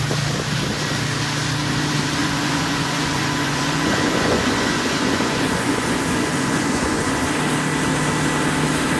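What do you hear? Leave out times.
Motorboat engine running steadily.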